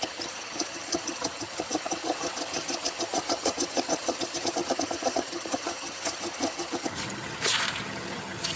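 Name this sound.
hand drill handle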